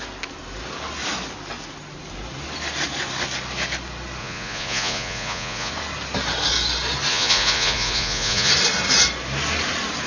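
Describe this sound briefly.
Jeep Wrangler's engine running at low revs under load as it crawls over boulders, with tyres grinding on rock and loose dirt and stones crunching and clinking underneath.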